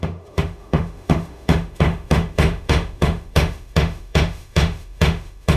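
A claw hammer driving a nail into a wall with quick, even taps, about three a second.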